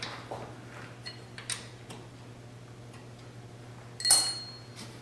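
Light metallic clicks from hands working a stopped metal lathe's slides and locks, with one sharper metal clink about four seconds in that rings briefly.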